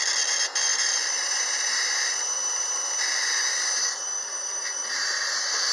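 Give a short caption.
Spark plug firing continuously from a 12-volt ignition coil switched by a MOSFET, the rapid sparks making a steady noisy buzz with a thin high whine. The sound grows louder and softer several times.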